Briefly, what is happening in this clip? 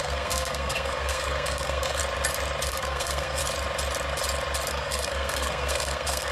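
Old film projector running: rapid, even clicking of the film mechanism over a steady hum.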